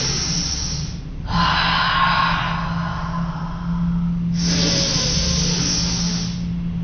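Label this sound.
breathing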